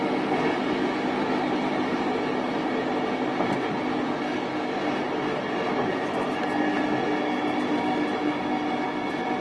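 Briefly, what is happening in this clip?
Running noise of a JR East E233-series electric train heard from inside a motor car: the steady rumble of wheels on rail and traction motor hum.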